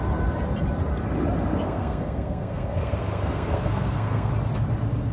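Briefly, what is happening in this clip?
Electric tram running past close by and pulling away along its rails: a steady low rumble with a faint steady whine above it.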